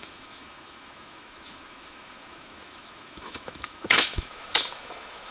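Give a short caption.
A person pushing through forest undergrowth and over stones.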